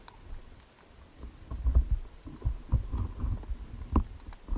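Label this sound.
underwater thumps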